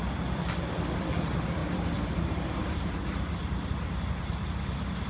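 Heavy diesel truck engine idling steadily: a low, even rumble with a few faint light ticks over it.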